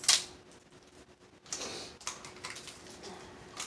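Chocolate wrappers being unwrapped by hand: a sharp crackle about a third of a second in, then light crinkling and rustling with small clicks.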